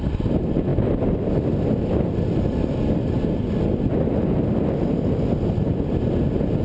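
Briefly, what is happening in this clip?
Steady low wind rush buffeting the microphone of a camera on a bicycle moving at about 26 mph, with tyre noise on the pavement underneath.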